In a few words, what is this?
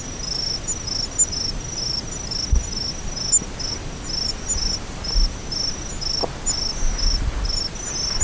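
cricket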